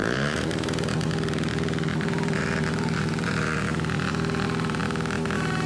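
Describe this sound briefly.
Motorbike engines running in dense street traffic.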